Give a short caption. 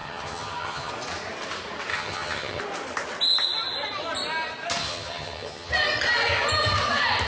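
Gym sounds at a basketball game: a basketball bouncing on the hardwood floor among crowd voices.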